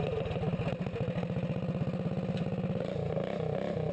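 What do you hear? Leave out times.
Minibike's small engine running steadily under way, its pitch drifting a little up and down.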